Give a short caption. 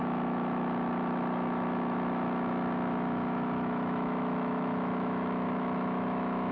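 Honda Valkyrie's flat-six engine through six-into-six Cobra exhaust pipes, running steadily at an even pitch while the bike is ridden.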